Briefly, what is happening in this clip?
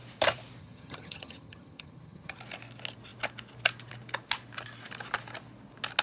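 Irregular plastic clicks, knocks and rattles of small toy film cameras being handled while the AAA flash battery is swapped.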